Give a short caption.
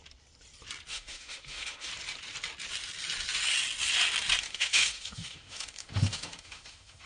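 A metal springform pan clinking several times against the counter.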